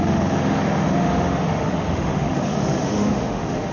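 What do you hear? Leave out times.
Road traffic: cars passing one after another over a steady rumble.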